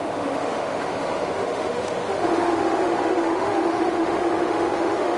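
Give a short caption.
Steady mechanical drone of running machinery.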